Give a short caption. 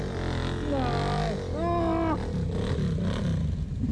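Kawasaki Brute Force 750 V-twin ATV engine running under changing throttle as it rides through mud, its note rising and falling.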